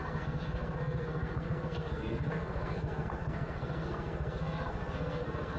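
Small motorcycle engine running steadily at low speed while being ridden, a fast even putter.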